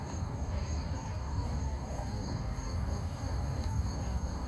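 Insects chirping in a steady, high-pitched pulsing rhythm over a low steady rumble.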